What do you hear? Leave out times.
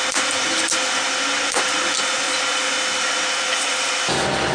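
Sharp wooden taps, about ten in small clusters, as molding strips are set and pressed onto a birch cabinet door panel, over a steady workshop machine hiss with a faint hum.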